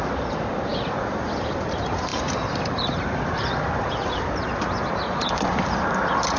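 Steady outdoor background noise with faint, short chirps of small birds, and one sharp click about five and a half seconds in.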